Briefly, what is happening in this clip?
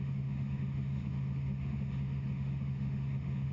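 Helicopter in flight, heard from inside the cabin: the engine and rotor make a loud, steady drone with a strong low hum that does not change.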